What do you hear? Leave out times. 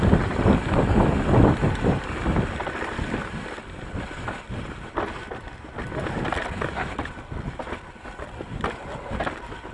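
Ibis Mojo HD3 full-suspension mountain bike riding down a rough dirt singletrack: wind rushing over the camera microphone with a constant clatter of knocks and rattles from the bike over the ground.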